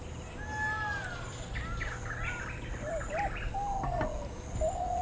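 Birds calling in a quiet rural outdoor ambience: a series of short whistled chirps and slurred notes that begin about half a second in, over a faint steady background hum.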